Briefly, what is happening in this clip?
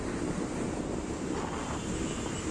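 Wind buffeting the microphone while riding pillion on a motorcycle, with the motorcycle's engine and city traffic running underneath.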